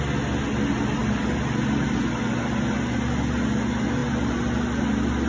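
Steady machine hum and hiss with a constant low tone, unchanging throughout.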